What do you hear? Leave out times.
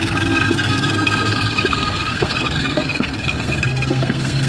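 Electric RC car's motor and gears whining.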